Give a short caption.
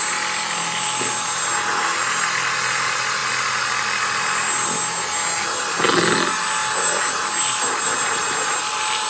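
Electric hand mixer running steadily with a constant motor whine as its beaters churn soured milk in a plastic basin.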